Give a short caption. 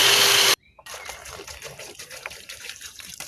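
Angle grinder with a wire brush scouring rust off cast-iron treadle sewing machine parts, its motor pitch wandering as it is pressed into the work.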